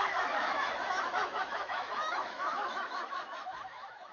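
Laughter from many people, fading out steadily to silence.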